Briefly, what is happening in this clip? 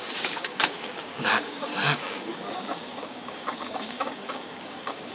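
Outdoor animal sounds: a steady high insect tone.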